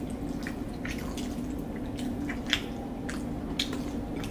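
People eating close to the microphone: wet chewing and lip smacks, heard as a string of short, sharp clicks at an irregular pace over a steady low hum.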